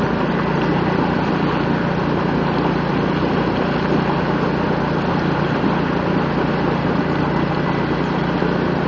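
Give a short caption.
Steam venting from a hot crater vent: a steady, unbroken rushing noise with no let-up.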